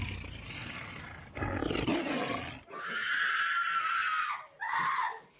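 A wild cat, meant as a bobcat, roaring loudly twice, followed by a long high cry and a shorter one that dips and rises.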